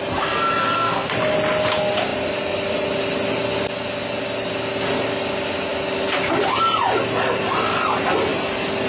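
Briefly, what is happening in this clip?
CNC lathe turning a metal part.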